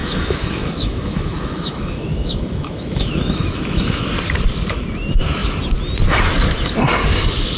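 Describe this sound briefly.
Outdoor ambience full of many short, falling high chirps from small wild animals.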